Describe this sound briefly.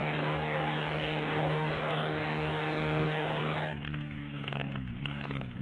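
A 450 cc race motorcycle engine at full throttle.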